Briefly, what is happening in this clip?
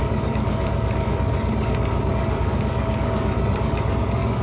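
Diesel locomotive running under way: a steady engine drone with a dense low rumble and a constant hum, with no break or change in pace.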